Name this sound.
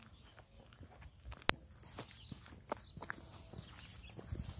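footsteps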